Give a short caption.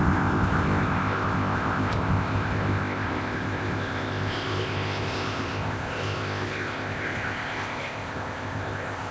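Steady city road traffic.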